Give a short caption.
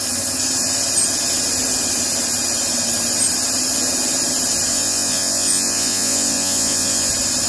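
Old Craftsman corded electric drill running steadily with a high whine, driving a worm gear winch that winds in cable to raise a cantilever boat lift.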